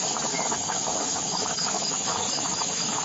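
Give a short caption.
Insects trilling steadily with a high, pulsing chirp. Small crackles and ticks come from the wood fire burning in a stone hearth under a boiling pot.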